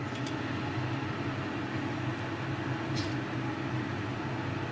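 A steady low hum with a broad hiss runs throughout. Over it, a metal spatula stirring the milk-and-carrot halwa in the pan makes a few light clicks and scrapes against it, a little after the start, about three seconds in, and near the end.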